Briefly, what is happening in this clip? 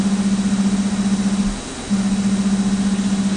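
Smartphone haptic app giving feedback on faces detected in the camera view.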